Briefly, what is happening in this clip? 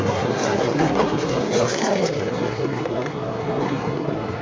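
Jet noise from an EA-18G Growler's twin turbofan engines flying overhead.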